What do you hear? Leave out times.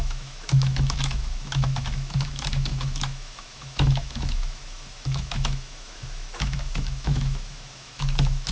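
Computer keyboard typing: irregular key clicks in short runs with pauses between them, over a low hum that comes and goes.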